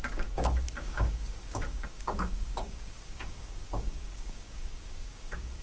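Scattered light clicks and taps, irregular, about one or two a second, over a steady low rumble.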